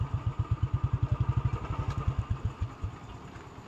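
Motorcycle engine idling with a rapid, even beat, then cutting out about three seconds in.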